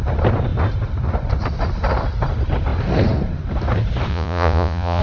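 Wind buffeting the camera microphone of a rider moving at speed on an electric scooter, over a steady low rumble of road and traffic noise. A short steady tone sounds near the end.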